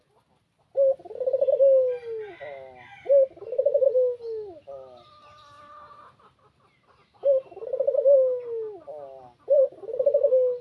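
Barbary dove (ringneck dove, burung puter) cooing: four rolling coos, each dropping in pitch at its end, in two pairs with a pause of about three seconds between them, beginning about half a second in.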